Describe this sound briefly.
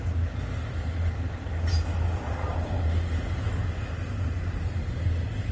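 Double-stack freight cars rolling past with a steady low rumble and wheel noise.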